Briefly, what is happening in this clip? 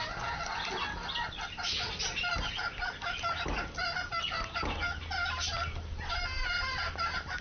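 Two Amazon parrots feeding, giving soft, repeated clucking and chattering calls that waver in pitch, with a few sharp clicks scattered through.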